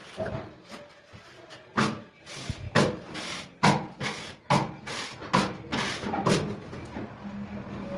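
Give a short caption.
Steel drywall knife scraping joint compound across plasterboard joints in many short, sharp strokes.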